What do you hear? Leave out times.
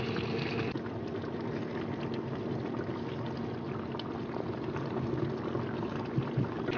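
Chicken roast gravy simmering in a pan, bubbling steadily with small pops and crackles over a low steady hum.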